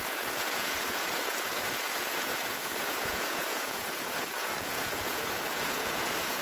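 Heavy rain pouring down together with the rush of a flooded river, heard as a steady, even hiss.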